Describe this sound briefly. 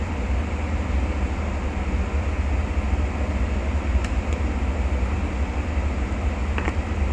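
A pot of sinigang broth boiling on a gas burner: a steady low rumble and hiss, with a few light clicks of a metal ladle against the pot.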